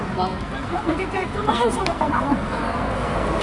Birdcage Walk, London. - Birdcage Walk, London
Tourists, occasional traffic and joggers. Recorded on a Zoom H2n.